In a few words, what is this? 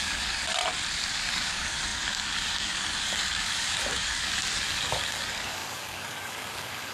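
frying food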